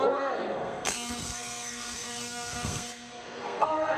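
A Tesla coil rated at 1.2 million volts fires in a spark discharge: a harsh, pitched buzz that starts suddenly about a second in and cuts off sharply about two seconds later.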